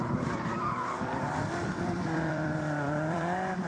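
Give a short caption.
A hatchback's petrol engine revving hard, its pitch swinging up and down again and again as the car is thrown through a tight slalom course, with tyres squealing and skidding on the tarmac. The sound dips briefly a few times as the driver lifts off or changes gear.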